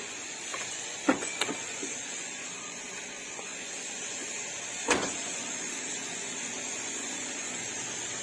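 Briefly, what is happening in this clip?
Suzuki Every DA64V van's 660 cc turbocharged three-cylinder engine idling steadily.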